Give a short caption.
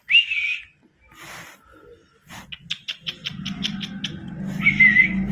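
Cocker spaniel puppies whining.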